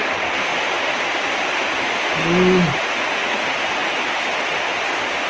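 Rain falling hard, a steady hiss throughout, with a brief low hum about two and a half seconds in.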